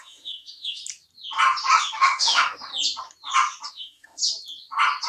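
Birds chirping and clucking: short high chirps and sliding calls throughout, with two runs of rapid, lower clucking calls, one from about a second in and another near the end.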